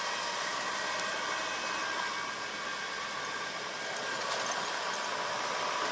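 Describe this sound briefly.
Kubota ER470 combine harvester running while it cuts rice, its engine and threshing machinery giving a steady mechanical hum.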